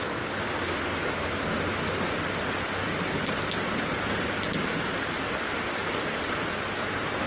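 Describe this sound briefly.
Steady rain falling, with a few sharp drips, and low rolls of thunder swelling and fading several times.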